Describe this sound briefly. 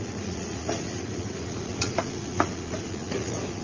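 A spatula stirring and scraping cauliflower and egg thoran in a non-stick pan over a steady low frying sizzle, with several sharp taps of the spatula against the pan.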